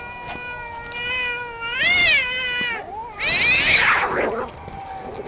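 Domestic cats in a fight standoff: a long, drawn-out caterwaul of about three seconds that rises and wavers near its end. About half a second later comes a loud, harsh screech.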